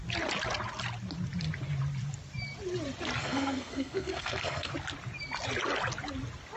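Shallow seawater splashing and trickling in several short bursts as hands work in a tidal pool picking out sea urchins.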